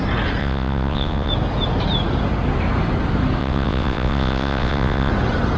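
Steady outdoor background noise of distant road traffic, with a few faint high chirps about a second in.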